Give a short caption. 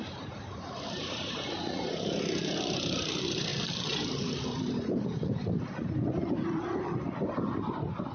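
Motorcycles and other road traffic passing, with wind buffeting the phone's microphone.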